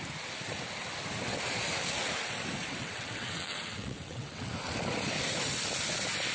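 Small waves washing up on a sand-and-gravel beach, swelling about one and a half seconds in and again, louder, near the end, with wind rumbling on the microphone.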